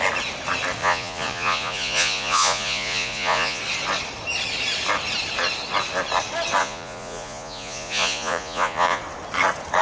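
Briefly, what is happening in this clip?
A flock of flamingos calling, with many short calls overlapping in a dense chatter.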